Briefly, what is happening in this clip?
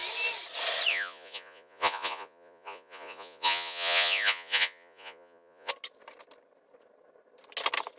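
DeWalt miter saw crosscutting wooden boards, seven short cuts in a row: each time the motor whines up.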